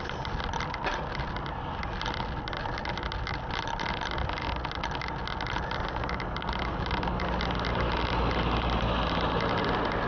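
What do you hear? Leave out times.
Riding noise from a bicycle-mounted camera: wind over the microphone and tyres on rough tarmac, with frequent small rattles and clicks.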